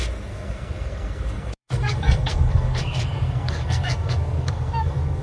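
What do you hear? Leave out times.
Domestic cat meowing several times: short soft meows.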